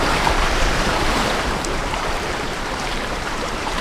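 Sea water washing steadily against a rocky shoreline, a constant rushing noise.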